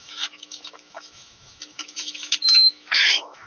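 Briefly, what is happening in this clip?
Mouth and breath noises picked up close on a headset microphone: scattered small clicks, chewing-like sounds and short breaths or sniffs.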